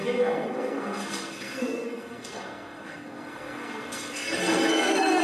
Refugehof, Leuven, Belgien - Leuven - Refugehof - Torentje - sound installation
At the Leuven Refugehof inside a small Pavillion - the sound of a sound installation by Rie Nakajima entitled "touching here and hearing it" - part of the sound art festival Hear/ Here in Leuven (B). The sound of small motor driven objecs and visitors.
international sound scapes & art sounds collecion